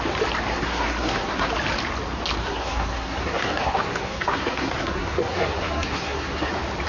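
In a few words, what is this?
water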